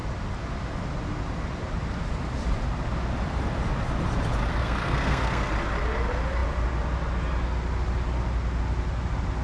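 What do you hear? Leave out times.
City street traffic: motor vehicles running and passing with a continuous low rumble of engines and tyre noise.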